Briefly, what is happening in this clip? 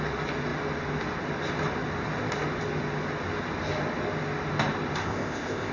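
Steady hum and hiss of a running machine, with a few short knocks.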